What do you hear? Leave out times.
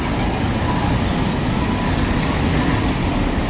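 Steady street ambience: passing car traffic with the chatter of people walking by.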